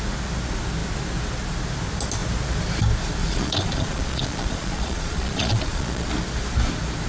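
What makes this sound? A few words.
computer click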